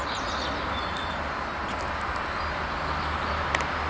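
Outdoor background noise with a low hum, and faint birds chirping in the first second or so. A single sharp click comes near the end.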